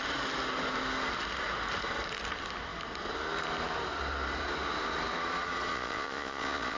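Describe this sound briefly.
Rotax two-stroke kart engine heard onboard, its revs falling into corners and climbing again down the straights several times.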